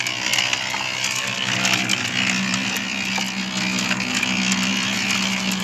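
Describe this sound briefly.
Electric portable drum concrete mixer running, its motor humming steadily while gravel and wet concrete tumble in the turning drum.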